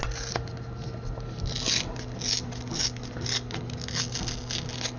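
Cardboard trading card being ripped open by hand along its tear strip: a sharp snap about a quarter second in, then a run of short scratchy tearing and peeling sounds.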